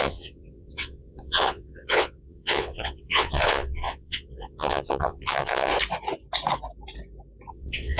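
A person chewing and crunching food close to the microphone while eating chicken rice by hand, in irregular crackles a few a second, with a longer, denser stretch about five and a half seconds in.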